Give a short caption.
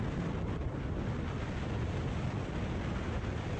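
Steady wind rush on the microphone of a Kawasaki Ninja 400 riding at cruising speed, its parallel-twin engine running under the wind. The sound is even, heaviest in the low end.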